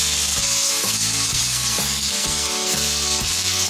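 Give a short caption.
Minced meat and chopped onions sizzling in hot oil in a metal frying pan while a metal spoon mashes and stirs the meat, with a few sharp clicks of the spoon against the pan.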